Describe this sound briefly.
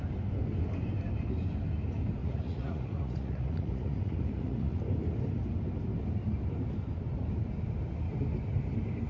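Passenger train's coaches rolling slowly past along the platform: a steady, loud low rumble with no sudden events.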